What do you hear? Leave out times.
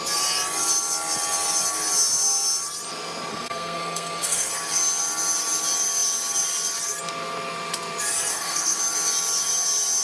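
Table saw ripping hardwood boards along the fence.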